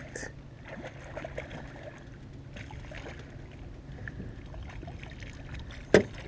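Hooked lake trout thrashing and splashing at the water's surface beside an aluminium boat, over a steady low rumble. A single sharp knock sounds about five and a half seconds in.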